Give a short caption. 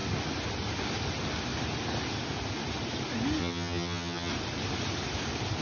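Water pouring over a weir and waterfall into a river pool: a loud, steady rush with no break.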